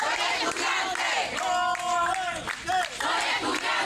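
Crowd of protesters shouting together, several voices overlapping in long held shouts, with sharp hand claps throughout.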